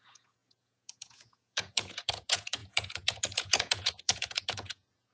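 Typing on a computer keyboard: a fast run of keystrokes starting about one and a half seconds in and lasting about three seconds, after a few faint isolated clicks.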